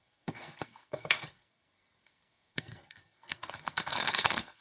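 A deck of oracle cards being handled and shuffled: a few light taps, a short pause, then a quick run of card clicks and rustle, loudest near the end.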